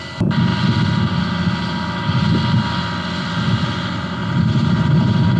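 Low, uneven rumble of an M142 HIMARS launcher truck's engine running, with a faint steady whine above it. It starts abruptly about half a second in and gets louder near the end.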